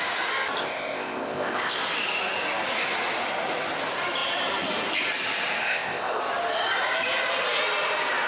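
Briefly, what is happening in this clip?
Badminton rally in a reverberant sports hall: repeated sharp racket strikes on the shuttlecock and players' footfalls on the court, over steady chatter from spectators.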